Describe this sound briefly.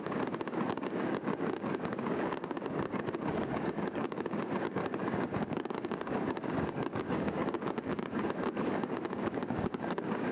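Aerial fireworks display: shells bursting and crackling in a continuous barrage of bangs, many in quick succession with no pause.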